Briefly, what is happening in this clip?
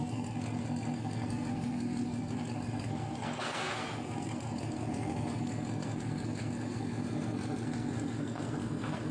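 Chevrolet Camaro 1LE engine running through its MPP active exhaust, idling and creeping at low speed with a steady burble. The note swells briefly a couple of times early on, and a few short knocks sound over it.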